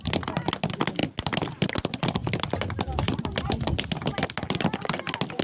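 Many hammers striking stone at once: a dense, irregular clatter of sharp clinks from several people breaking rock into gravel by hand, with voices among them.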